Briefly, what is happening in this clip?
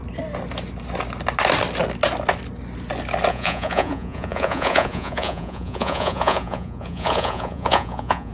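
Plastic bag and wrap crinkling and rustling as they are cut with scissors and pulled off a vegetable chopper's plastic parts, with scattered sharp clicks and knocks of the hard plastic parts being handled.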